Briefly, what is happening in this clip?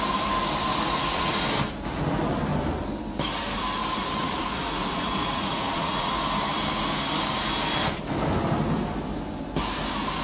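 Carpet extraction wand spraying hot water and vacuuming it back up out of the carpet: a steady loud hiss with a thin whistle.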